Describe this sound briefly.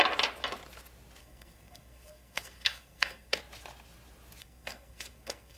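A deck of tarot cards being shuffled by hand.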